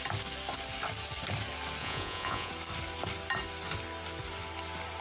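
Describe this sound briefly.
Onion, pea and tomato masala sizzling in a non-stick frying pan while a spatula stirs mashed roasted aubergine into it, with a steady hiss and several sharp knocks and scrapes of the spatula against the pan.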